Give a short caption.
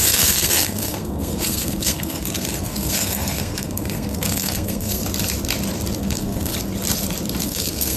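Plastic raffia tape (suzuran polyethylene packing tape) crinkling and rustling as it is pulled through crocheted stitches with a tapestry needle to sew the bag handle's edges together. The noise is faint and irregular.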